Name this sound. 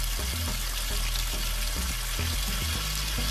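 draining water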